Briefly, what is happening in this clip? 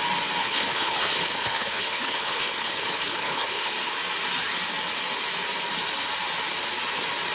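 A sawmill's vertical band saw ripping coconut logs lengthwise.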